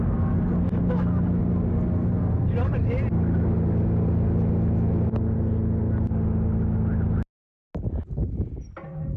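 Loud, steady low droning inside a moving car's cabin for about seven and a half seconds, with a few brief bits of voice, then it cuts off abruptly. After that come a few light clicks and a short ringing tone near the end.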